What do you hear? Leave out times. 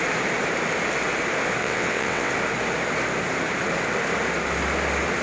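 Heavy rain pouring down in a steady, loud, even hiss.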